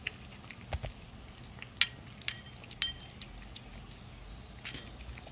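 A cat eating chunky wet cat food from a small stainless-steel bowl: faint, scattered chewing clicks, with a couple of short metallic clinks against the bowl about one and a half and two and a half seconds in.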